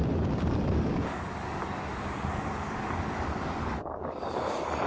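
Tuned BMW 3 Series cars at speed, engine and road noise mixed with wind on the microphone. The sound shifts abruptly about a second in and again about four seconds in.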